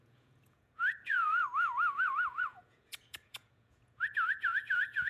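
Two warbling, trilled whistles, each about two seconds long, wavering quickly up and down in pitch, with three sharp clicks in the pause between them.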